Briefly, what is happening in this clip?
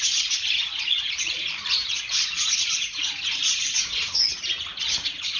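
A flock of budgerigars chattering and chirping together, with many birds calling at once in a dense, unbroken, high-pitched warble.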